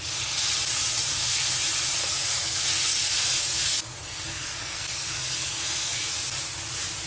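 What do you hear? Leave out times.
Shiitake mushrooms and bok choy stir-frying in a hot oiled wok.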